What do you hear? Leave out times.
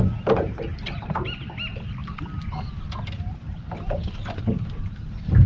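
Birds calling now and then, over a low steady rumble, broken by scattered knocks and clunks on an aluminium dinghy's hull as the angler moves and handles his gear.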